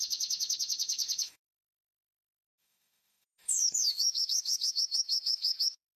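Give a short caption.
White-eye (pleci) singing long runs of rapid, evenly repeated high 'wit wit' notes, each run opening with a higher note that slides down.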